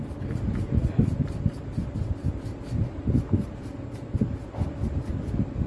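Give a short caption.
Paintbrush bristles scrubbing dust out of the opened plastic housing and trigger switch of a Makita DDF446 cordless drill-driver, in quick, irregular strokes, over a faint steady hum.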